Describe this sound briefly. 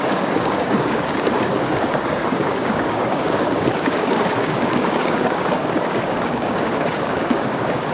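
A small rocky mountain stream running over stones: a steady, even rush of water.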